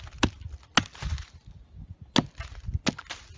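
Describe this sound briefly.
Large homemade knife chopping into a thin birch pole: a long run of sharp, irregularly spaced knocks as the blade strikes the wood, some coming in quick clusters.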